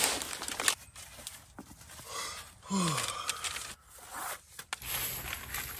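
Nylon sleeping bag and clothing rustling as a camper climbs out of bed. A man's short falling groan comes about three seconds in.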